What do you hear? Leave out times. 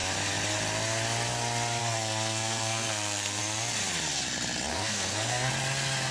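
Chainsaw cutting into a log.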